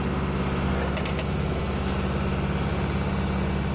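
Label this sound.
boat engine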